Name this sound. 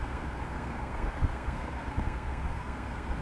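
background noise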